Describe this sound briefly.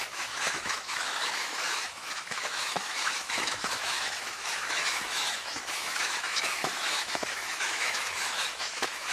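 Skis sliding and scraping over crusted spring snow in a steady, gently pulsing hiss, with many small clicks throughout.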